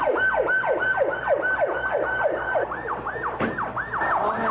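Fire engine sirens wailing in rapid falling sweeps, about four a second. About two and a half seconds in, a second siren joins with slower rising-and-falling sweeps that overlap the first.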